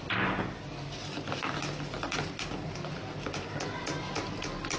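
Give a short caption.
A metal spoon stirring thick pizza sauce in a bowl, clicking lightly and irregularly against the bowl's side.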